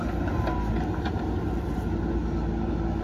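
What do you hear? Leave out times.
JCB 3DX backhoe loader's diesel engine running steadily under hydraulic load while it swings and empties its bucket of soil into a dump truck.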